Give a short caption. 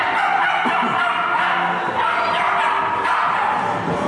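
Small dog barking in quick, high-pitched yaps, one after another almost without pause.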